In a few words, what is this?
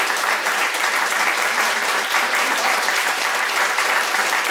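applause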